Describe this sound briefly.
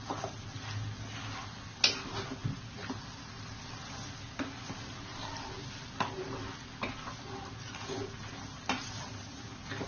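Wooden spoon stirring diced potatoes, carrots and minced chicken in a stainless steel pot over a steady sizzle of the food cooking. The spoon knocks against the pot irregularly.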